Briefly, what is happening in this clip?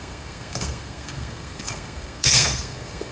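Hand wire cutters snipping copper wire and clicking against metal and plastic parts of a CRT monitor: irregular sharp clicks.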